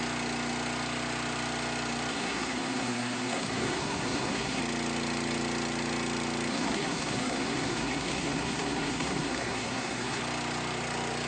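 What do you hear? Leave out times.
Small gasoline engine running steadily, driving the hydraulic pump of a tire doubling machine. Its note shifts a few times as the hydraulic ram is worked.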